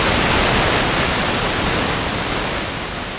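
Steady hiss of room tone and recording noise with no distinct event, slowly fading in level.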